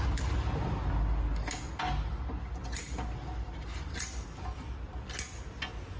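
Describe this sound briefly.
Brake caliper piston being pressed back into its bore with a piston pusher tool to make room for new pads.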